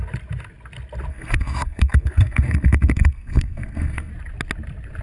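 Irregular knocks and bumps on the hull of an inboard hydroplane with its engine off, as it is poled and fended along a dock. A rapid cluster of knocks about one and a half seconds in is the loudest part, over a low rumble from the water and the mic.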